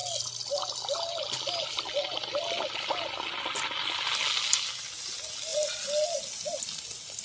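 A puri deep-frying in hot oil in a steel kadhai, giving a steady sizzling hiss. The sizzle is strongest about halfway through as the puri puffs, with one sharp crackle of spattering oil about four and a half seconds in.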